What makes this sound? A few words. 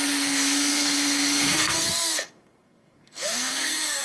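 drill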